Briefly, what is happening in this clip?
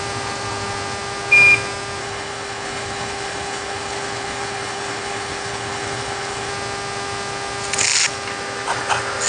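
A steady electrical hum.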